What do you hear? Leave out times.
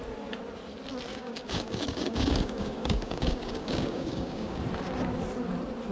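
Honeybees buzzing in numbers around an opened hive.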